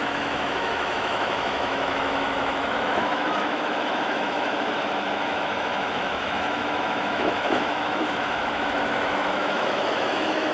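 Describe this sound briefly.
Diesel engine of a Tatra 815 UDS 114 wheeled excavator running steadily as it digs clay, its tones shifting up and down in pitch with the hydraulic work.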